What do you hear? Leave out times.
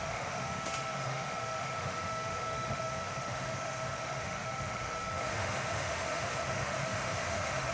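Metal lathe running steadily, spinning its magnetic chuck for polishing the freshly lapped face, with a constant high whine over a steady rushing hum.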